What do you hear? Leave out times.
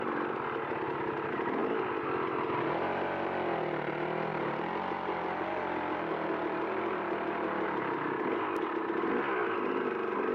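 Enduro trail-bike engine running continuously under load, its note rising and falling with the throttle.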